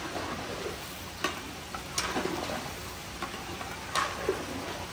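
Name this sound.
frying meat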